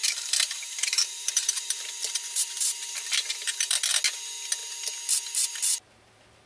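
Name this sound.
welding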